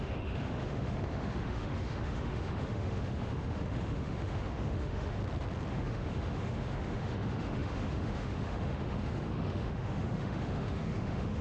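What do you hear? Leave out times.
Wind buffeting the camera microphone on a scooter at highway speed, about 85–90 km/h: a steady low rumble that covers the engine and road noise.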